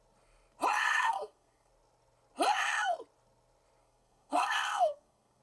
Sound effects > Animals
TOONAnml-Blue Snowball Microphone, MCU Fox, Howl, Human Imitation Nicholas Judy TDC
A fox howl. Human imitation. Sounds almost realistic.